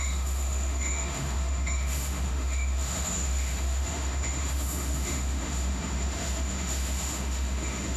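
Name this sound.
freight train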